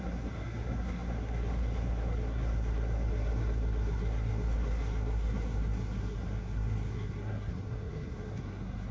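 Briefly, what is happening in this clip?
Truck engine running with a low, steady rumble, heard from inside the cab as the truck drives slowly.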